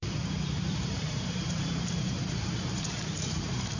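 Steady low rumbling background noise with a few faint light crackles; the sound cuts out completely for a split second at the very start.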